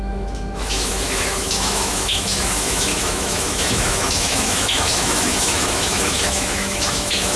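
Shower running: water spraying and splashing steadily, starting about half a second in, with a few sharper splashes.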